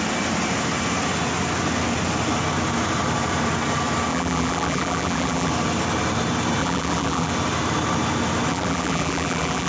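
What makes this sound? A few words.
boat engine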